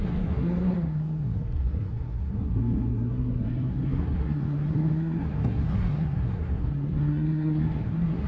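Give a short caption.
Car engine driven hard through a slalom course, its pitch rising and falling constantly with throttle and gear changes and climbing steeply several times as the car accelerates out of turns. Tyres squeal briefly in the tighter turns.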